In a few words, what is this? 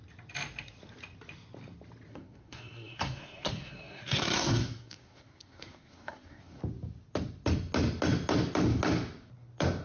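rubber mallet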